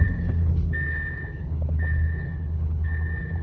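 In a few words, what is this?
car engine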